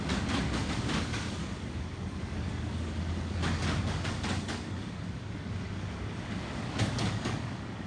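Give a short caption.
Union Pacific double-stack container train rolling past at close range.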